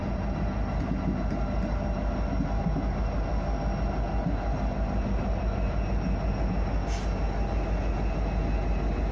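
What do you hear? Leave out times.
Several Norfolk Southern diesel-electric locomotives passing close by, their engines running with a steady low rumble.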